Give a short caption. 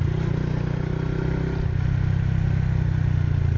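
Honda Super Cub C125's single-cylinder four-stroke engine running through a Yoshimura GP-MAGNUM Cyclone muffler while the bike is ridden.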